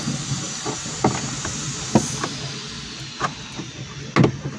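Scattered light clicks and knocks of hand work on a car's interior trim, with two louder knocks near the end.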